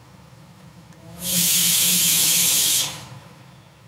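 A steady hiss that starts about one and a half seconds in, lasts about a second and a half and fades in and out.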